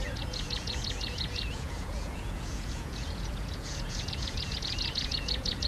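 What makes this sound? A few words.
bird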